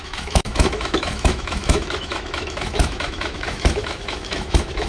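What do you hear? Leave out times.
Small three-quarter-horsepower stationary gas engine running and belt-driving a miniature hay baler.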